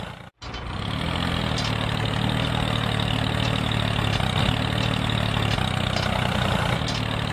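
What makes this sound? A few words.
tractor engine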